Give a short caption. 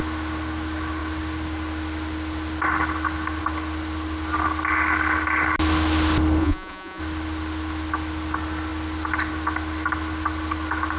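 Table tennis rallies: the celluloid ball clicking sharply off bats and table.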